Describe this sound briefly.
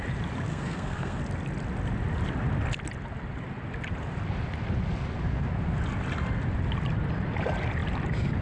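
Wind buffeting the microphone over sea water lapping and sloshing close by, with a few light knocks.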